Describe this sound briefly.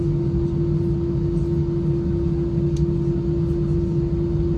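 Steady cabin drone inside an Airbus A320-214, a constant hum with one strong tone over a low rumble.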